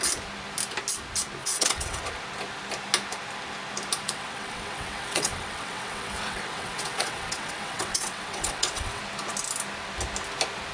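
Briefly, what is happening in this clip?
Ratcheting spanner clicking as the bolts of brass steering-cable pulley blocks are tightened.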